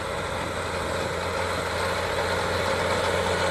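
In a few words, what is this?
tractor engine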